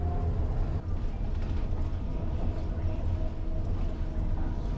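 City bus in motion, heard from inside: a steady low engine and road rumble.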